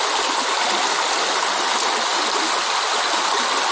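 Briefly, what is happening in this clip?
Shallow, rocky creek running over stones: a steady rush of flowing water.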